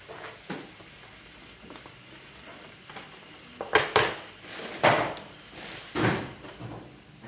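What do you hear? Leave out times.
Trimming tool scraping leather-hard terracotta clay on a large bowl, in short, separate strokes and light knocks.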